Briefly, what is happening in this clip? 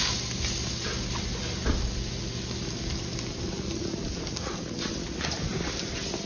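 Ground beef frying faintly in its own fat in an enamelled cast-iron Dutch oven, with soft scrapes and light taps from a silicone spatula stirring it.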